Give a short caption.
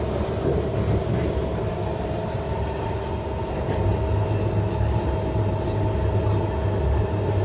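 Inside the carriage of a Singapore MRT East-West Line train running on an elevated track between stations: a continuous rumble of the wheels on the rails with a steady hum.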